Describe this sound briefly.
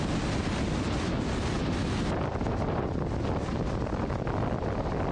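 Steady wind noise on the microphone with the road noise of a car driving along a highway.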